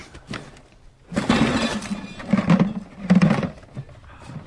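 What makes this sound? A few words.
footsteps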